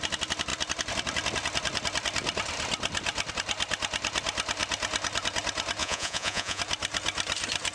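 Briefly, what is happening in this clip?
John Deere Model MC crawler dozer's two-cylinder engine working under load as the crawler ploughs rough ground, its exhaust a fast, even popping beat.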